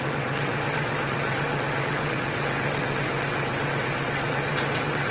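A motor running steadily with an unchanging drone, with a few faint light clicks in the second half.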